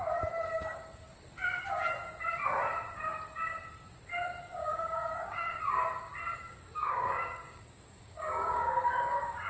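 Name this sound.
dog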